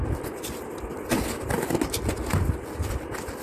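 Cardboard shipping box being handled and opened: scattered rustles, scrapes and light taps, with one sharp click a little under two and a half seconds in.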